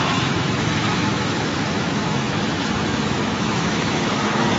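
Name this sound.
engine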